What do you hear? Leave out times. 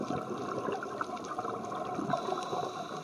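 A scuba diver breathing through a regulator underwater: exhaled bubbles gurgle in surges that come and go, with stretches of higher hiss between them.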